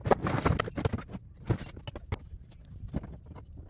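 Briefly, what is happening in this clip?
Loose scrap metal parts being handled and sorted in plastic totes: irregular clinks, clatters and scrapes of metal pieces knocking together and sliding against each other.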